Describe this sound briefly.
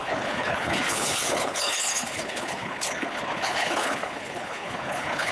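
Hard waste being thrown into the steel hopper of a Superior Pak rear-loader garbage truck: loud clattering and crashing.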